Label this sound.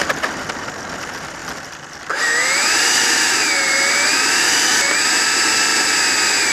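electric ducted fan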